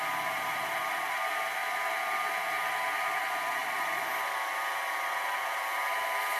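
Sieg SX2P mini-mill running at a steady speed while its spindle drives a centre drill into a metal block to drill a pilot hole: an even motor and gear whine with several steady tones.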